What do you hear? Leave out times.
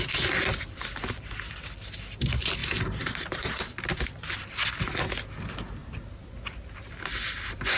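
Thin paper planner pages being flipped and rustled by hand, with irregular soft rustles and small clicks of paper and cover handling.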